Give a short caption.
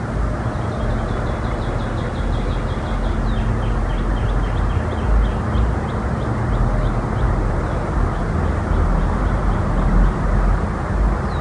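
A bird's rapid chattering series of short high notes, in two spells, with a few quick rising notes. Underneath is a steady low background rumble.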